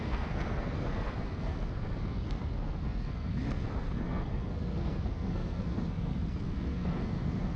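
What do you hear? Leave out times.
Kawasaki jet ski running at speed over choppy water, with heavy wind noise on the bow-mounted camera's microphone and the hull slapping through the chop.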